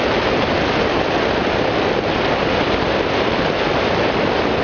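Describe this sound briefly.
Suzuki DR650 motorcycle riding on a dirt road: a steady wind rush on the microphone over the engine, with no breaks or distinct events.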